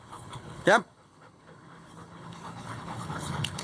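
Black Labrador panting, growing louder toward the end, with one spoken command about half a second in.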